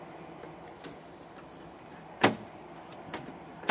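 Two sharp plastic clicks about a second and a half apart, with a few faint ticks between, as the tubing of a 10-gauge EnCor vacuum biopsy probe is pressed into the console's holders.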